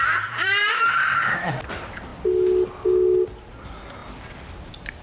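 Telephone ringback tone on speakerphone: a steady low double ring, two short pulses about a second apart, then a pause of about two seconds before the next double ring begins near the end. A voice is heard in the first second and a half, before the ringing starts.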